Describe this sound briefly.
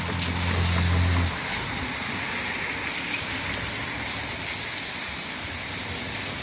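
Steady hiss of falling rain.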